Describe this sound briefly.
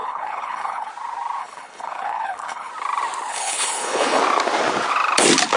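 A flock of sandhill cranes calling overhead, many calls overlapping.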